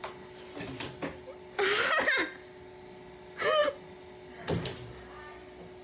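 Light knocks and bumps as a cat paws and jumps at a wooden door and its frame, with two short pitched cries in between, the louder about two seconds in.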